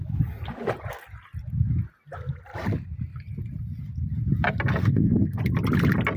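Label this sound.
water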